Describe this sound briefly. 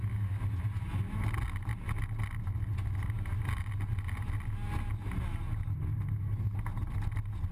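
Rally car engine heard from inside the cockpit at full speed, its pitch rising repeatedly under acceleration and dropping back at each gear change, over a steady low rumble.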